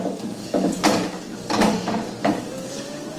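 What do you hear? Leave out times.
Grated potato batter sizzling in hot oil in a nonstick frying pan.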